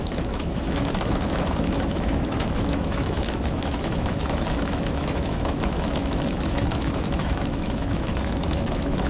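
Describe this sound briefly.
A fishing boat's engine running steadily under a constant rush of splashing water.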